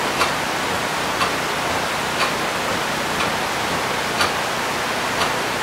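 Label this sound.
ticking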